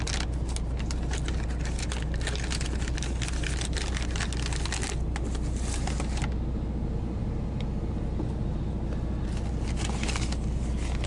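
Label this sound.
foil bag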